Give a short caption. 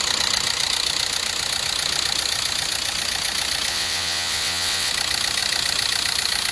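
SEAT Leon's 1.9 turbo-diesel four-cylinder engine idling steadily, with a steady high whine over the diesel running sound.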